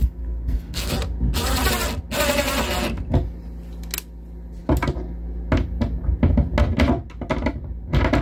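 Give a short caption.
Power drill running in several short bursts as it drills a new screw hole in a wooden cabinet door and drives a screw, with many sharp clicks and knocks of handling between the bursts.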